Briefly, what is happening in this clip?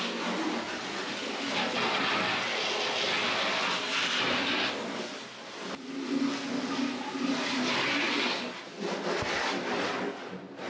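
Garden hose spray hitting the cabin windows and roof of a small boat, heard from inside the cabin, during a water test of the cabin for leaks.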